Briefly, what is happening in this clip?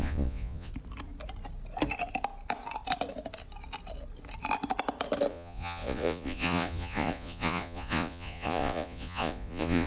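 Hard ice crunching, with many sharp cracks in quick, uneven succession.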